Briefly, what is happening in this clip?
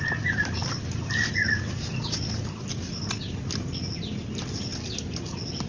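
Chewing and mouth clicks of someone eating rice and roasted rat by hand, over a steady low background hum.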